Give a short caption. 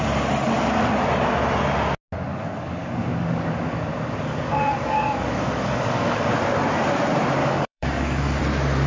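Lorries and cars passing on a road, with low truck engine drone and several short truck horn toots. The sound drops out suddenly for a moment several times where clips are joined.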